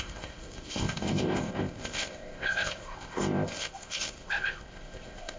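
Small onions being peeled by hand with a knife: dry papery skins crackling and tearing in short irregular bursts, with light knife clicks. A few short, pitched animal calls sound in the background.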